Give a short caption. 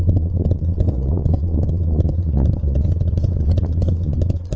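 Custom fat-tyre motorcycle's engine running as it rides, heard from close to the rear wheel.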